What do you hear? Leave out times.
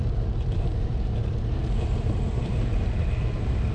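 Wind buffeting the microphone of a camera riding on a moving bicycle: a steady low rumble, mixed with road noise.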